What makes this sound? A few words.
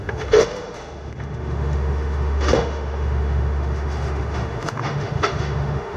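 door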